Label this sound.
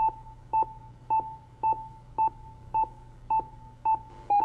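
patient monitor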